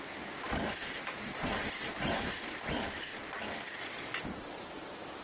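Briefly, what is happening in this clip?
Small gas engine on a gas-powered blender being pull-started: the recoil starter cord is yanked several times, rope whirring and engine turning over without catching.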